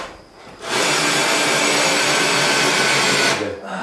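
Power drill running under load as a screw is driven into the overhead timber: it cuts out just after the start, starts again about a second in, runs steadily, then stops about three and a half seconds in.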